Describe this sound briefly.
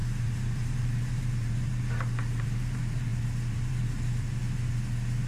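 A steady low hum.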